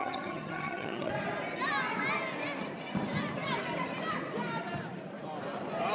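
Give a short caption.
Basketball being dribbled on a hardwood gym floor amid indistinct shouting voices from players and spectators, echoing in the gym.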